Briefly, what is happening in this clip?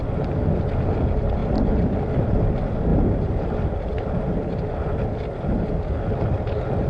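Wind rushing over the microphone of a camera on a moving bicycle, with tyre and road noise and scattered small clicks and rattles.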